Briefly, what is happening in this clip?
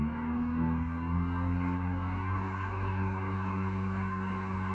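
A boat's engine running under way, with water noise.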